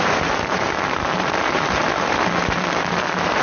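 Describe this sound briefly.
Long strings of red firecrackers going off in a dense, unbroken crackle of small rapid bangs, starting abruptly and keeping up without a pause.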